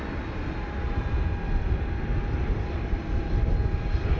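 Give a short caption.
The Airbus A310-304 MRTT's General Electric CF6-80C2 turbofan engines running as the jet rolls along the runway.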